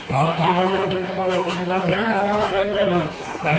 4-H Club Lamb Auction, Santa Cruz County Fair
4-H Club Lamb Auction, 2021 Santa Cruz County Fair, California
4-H, animal, auction, auctioneer, barker, barn, bid, bidding, California, charity, county-fair, cowboy, exhibition, fairgrounds, farm, farmer, field-recording, herder, husbandry, lamb, livestock, market, meat, mutton, ranch, rancher, sale, sheep, youth